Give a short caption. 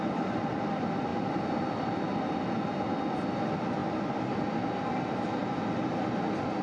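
Steady roar of airflow and jet engines heard inside an airliner's cabin, with a steady hum running through it.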